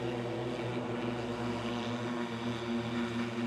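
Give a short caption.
Opener BlackFly electric eVTOL's eight electric motors and propellers running with a steady, many-toned drone as it flies low.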